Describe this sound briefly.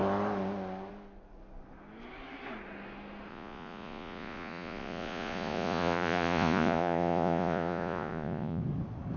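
1.6-litre Renault Clio rally car engine revving hard, the pitch climbing and dropping again and again through gear changes as the car drives a snowy special stage. Later come two loud close passes with a rush of tyre and wind noise. The sound is heard in several short takes with sudden cuts between them.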